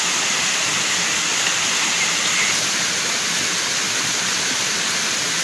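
Rushing river water, a steady even rush with no change.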